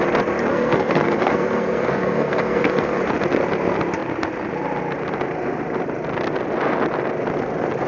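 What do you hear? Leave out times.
Go-kart engine heard from on board the kart, running hard at racing speed.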